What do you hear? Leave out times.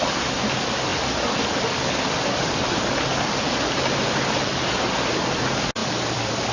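A steady rush of moving water.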